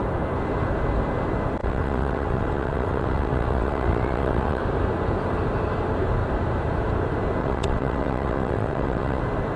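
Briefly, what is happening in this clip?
Steady road noise heard inside a car cruising on a motorway.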